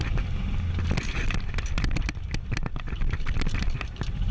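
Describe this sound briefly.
Golf cart riding along a paved cart path with a loud low rumble, while the irons in the golf bags on the back rattle and click against each other.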